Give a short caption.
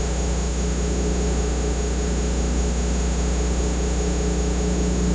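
Steady electrical mains hum with a stack of overtones, a thin high whine and a background hiss, unchanging throughout; no game or crowd sound can be picked out.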